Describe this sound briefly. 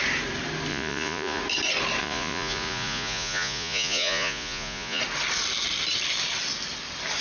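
Perforated metal ladle scraping and clinking in a clay pot as raw mutton pieces are stirred, over a steady hiss.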